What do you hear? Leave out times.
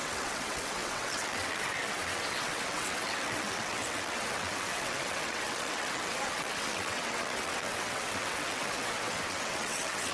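Steady rushing of flowing water, an even wash of noise with no rhythm.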